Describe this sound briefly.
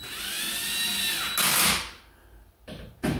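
Power drill run in about four short bursts, its whine rising and falling each time, with knocks and clicks between.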